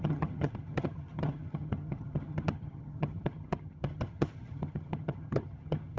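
Aerial fireworks shells bursting: a rapid, irregular string of sharp bangs and pops, several a second, over a low rumble.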